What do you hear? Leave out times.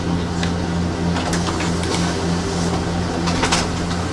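Computer mouse clicks and keystrokes.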